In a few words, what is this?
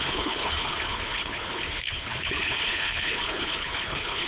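water splashing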